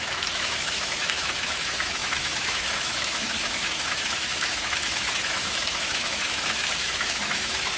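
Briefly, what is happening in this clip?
Steady rain falling, an even hiss that neither builds nor fades.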